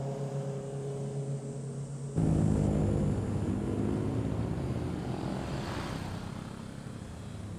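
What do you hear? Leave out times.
Several motorcycles pass one after another through a tight bend, engines revving up and falling off as the riders roll the throttle and change gear, among them a Yamaha MT-09's three-cylinder engine.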